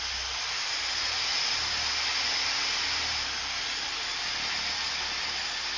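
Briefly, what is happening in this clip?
Sawzall reciprocating saw running continuously as it cuts through a large ham bone. The high motor whine wavers slightly in pitch over a pulsing low rumble.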